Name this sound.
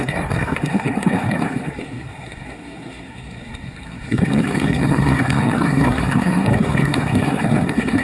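water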